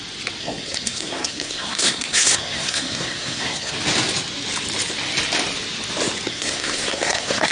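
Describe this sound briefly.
Gold aluminium foil crinkling and tearing as it is peeled off a large hollow chocolate Easter egg, along with the crackle of a cellophane bag of chocolates being handled.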